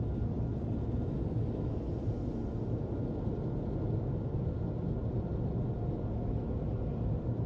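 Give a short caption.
Automatic tunnel car wash machinery running, heard from inside a pickup truck's closed cab.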